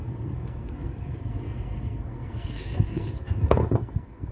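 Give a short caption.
Screwdriver working the screws out of a microwave oven's sheet-metal back cover.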